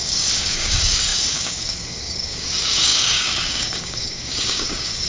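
Crickets and other night insects chirring steadily, with a hissing layer that swells and fades about three times.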